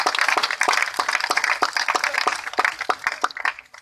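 Audience applause: many hands clapping, which thins out to a few scattered claps and dies away near the end.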